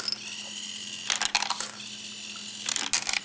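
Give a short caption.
Homemade Skittles sorting machine cycling: its servos whir and the candies click and rattle through the turnstile and chute.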